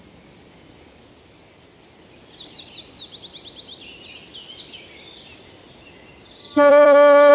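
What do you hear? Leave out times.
Birds chirping over quiet outdoor background.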